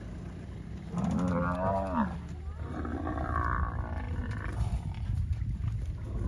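A Cape buffalo bellows in distress, one drawn-out call that rises and falls, over the low, continuous growling of lions mauling it. A higher, thinner call follows about a second later.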